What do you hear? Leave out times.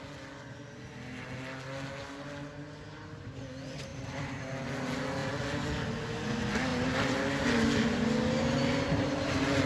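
Ginetta GT4 SuperCup race cars accelerating past, their engines rising in pitch through the gears again and again, recorded on a phone's microphone.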